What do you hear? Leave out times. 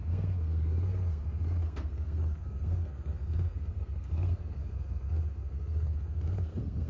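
Can-Am Renegade XMR 1000R ATV's V-twin engine running under varying throttle, its deep rumble rising and falling as it is driven up onto a trailer. A few sharp knocks from the tyres hitting the trailer ramp and deck come through the engine sound.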